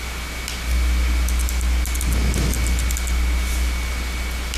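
Typing on a computer keyboard: a quick run of about a dozen keystrokes entering a password, with a few single clicks before and after it, over a faint steady electrical hum.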